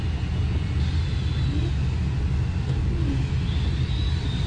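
Steady loud rumble of airflow rushing over a glider in flight.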